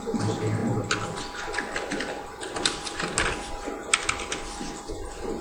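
Computer keyboard being typed on: light, irregularly spaced key clicks.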